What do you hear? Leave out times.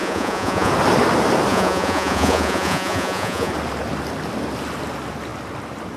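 Sea waves washing.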